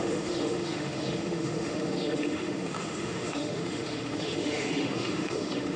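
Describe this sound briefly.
A horse's hoofbeats muffled on sandy arena footing.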